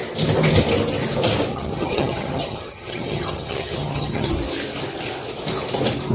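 Tap water running into a stainless-steel kitchen sink as vegetables are rinsed under it, with a couple of knocks near the end.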